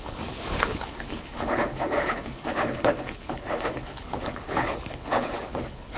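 Irregular soft scrapes and small clicks of a plastic action figure on its clear stand being turned by hand on a diorama floor, with fingers rubbing on the base.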